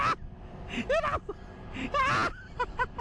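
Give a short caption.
Motorcycle riding noise, a steady rumble of engine and wind.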